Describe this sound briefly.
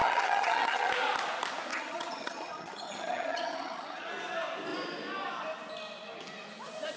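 A basketball bouncing on a gym's hardwood floor during play, with players and spectators shouting, all echoing in the gym.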